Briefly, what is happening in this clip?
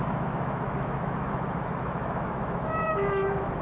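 Diesel locomotive hauling a railhead treatment train, its engine running steadily as it approaches.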